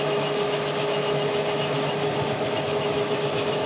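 WM210V benchtop lathe running steadily with a constant whine, while a cutter scrapes along a steel axle shaft, cutting splines pass by pass.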